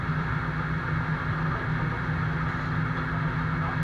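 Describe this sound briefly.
Diesel engine of an Iveco GCBA 10/32 fire engine running steadily at constant speed, driving its fire pump to supply a hose that sprays water.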